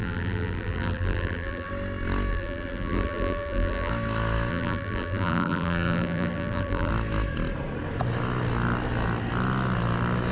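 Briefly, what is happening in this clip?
Snow bike (a dirt bike fitted with a snow track and front ski) engine running under way through powder snow.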